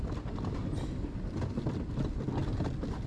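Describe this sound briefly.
Alpine mountain coaster cart running fast down its tubular steel track with the brake left off: a continuous loud rumble and rattle of the wheels on the rails.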